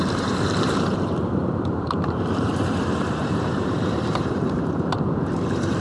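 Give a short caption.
Amphibious radio-controlled car driving through a shallow rainwater puddle.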